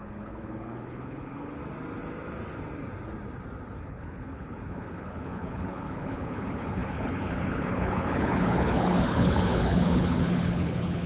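A fire truck driving past, its engine and tyre noise building to a peak about nine and a half seconds in, then fading as it pulls away.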